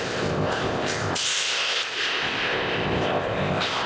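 Floor hockey play: two sharp cracks of sticks and ball striking, about one and a half seconds in and near the end, over a steady background of voices.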